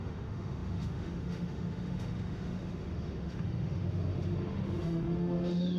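A kitten gives one short, high meow about five and a half seconds in, over a steady low rumble.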